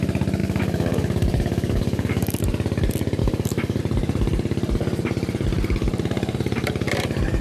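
A small engine running steadily, with a fast even chugging pulse, and a few clicks over it.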